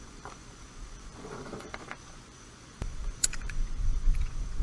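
Handling noise from a flaring tool's metal clamp bar and copper tubing: a few light clicks and knocks, then a low rumble that comes up suddenly about three seconds in.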